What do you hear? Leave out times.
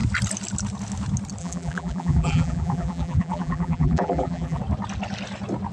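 A small fishing boat's engine idling with a steady low hum while water splashes against the boat.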